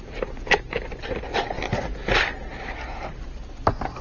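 A few light clicks and knocks, with a short rustle about two seconds in, from a plastic watercolor case being handled.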